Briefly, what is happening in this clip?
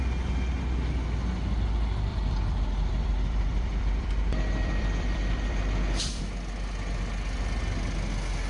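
Heavy diesel vehicle engine running with a steady low rumble.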